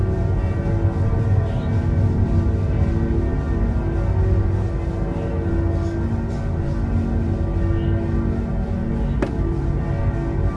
Pfungststrasse, Frankfurt, Germany - Sunday morning bells
distant bells and birds.